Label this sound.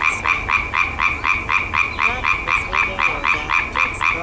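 frog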